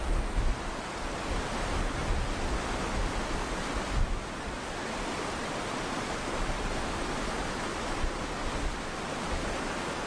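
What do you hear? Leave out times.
Steady rushing of a mountain stream over rocks, with gusts of wind buffeting the microphone at times.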